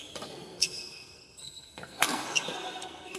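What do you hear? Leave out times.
Badminton rally: rackets strike the shuttlecock with a few sharp hits.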